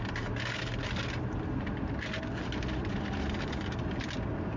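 Steady low rumble of road and engine noise inside a car cabin, with several short crackling rustles of fast-food paper packaging being handled.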